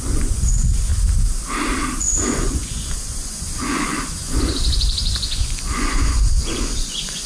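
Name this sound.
breathing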